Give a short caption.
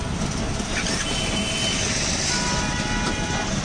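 Steady rumble of road and wind noise from riding in an open battery-powered e-rickshaw through city traffic.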